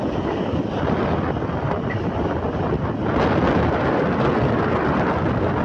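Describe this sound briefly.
Motorcycle riding on a road: engine running with wind rushing over the microphone.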